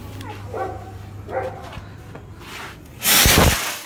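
Hand-held skyrocket launching about three seconds in with a loud, short rushing hiss that fades within about a second.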